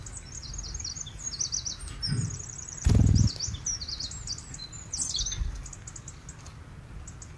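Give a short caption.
Small birds chirping in scattered short high calls.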